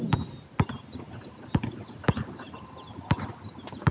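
Basketball pounded hard on an outdoor hard court in a step-back dribble: five sharp bounces at uneven spacing, the loudest about a second in.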